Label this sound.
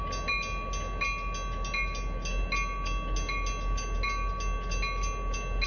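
crossing bell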